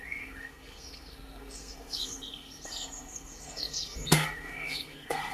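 Small birds chirping in quick runs of short falling notes, with one sharp click near the end.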